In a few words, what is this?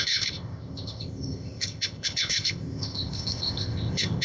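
indigobird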